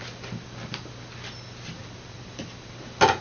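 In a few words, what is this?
plastic plate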